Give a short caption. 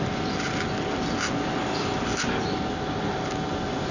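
Paring knife cutting into a fresh strawberry to core out its hull.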